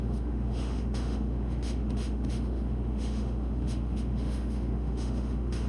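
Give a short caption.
Felt-tip marker scratching across paper in many short, quick strokes, drawing small branches. A steady low hum runs underneath.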